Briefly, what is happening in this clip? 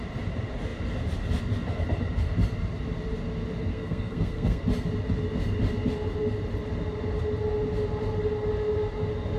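Amtrak Northeast Regional passenger train running through a tunnel, heard from inside the rear car: a steady low rumble of wheels on rail with scattered sharp clicks.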